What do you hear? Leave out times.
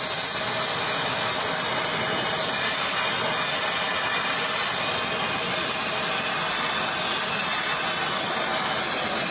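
A power sprayer's cleaning wand jets a steady, hissing spray onto the engine's intake valley to wash off caked oil and grime.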